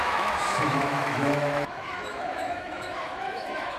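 Basketball game sound in a gym: loud crowd and court noise for about the first two seconds, with a short held tone just before it ends. The sound then drops suddenly to quieter gym sound with faint voices.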